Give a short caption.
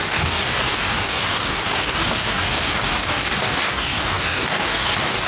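Steady rain falling, with scattered drops tapping on nearby surfaces.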